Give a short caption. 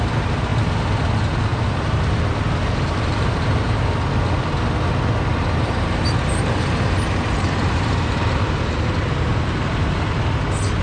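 Engine of a slow-moving small utility vehicle running steadily as it drives across grass, a constant low rumble.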